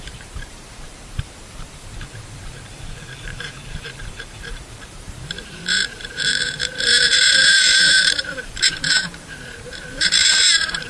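Underwater camera rig on a fishing line jostled by a hooked walleye: faint ticking at first, then from about five and a half seconds in, loud bursts of rough scraping and rattling as the fish pulls and shakes the line, the loudest near the end.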